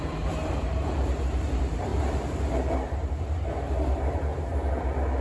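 Beijing Subway Line 6 train pulling out of the station and running away down the tunnel: a loud, steady low rumble of wheels and traction motors.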